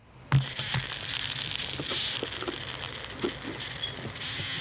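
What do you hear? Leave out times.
Handling noise.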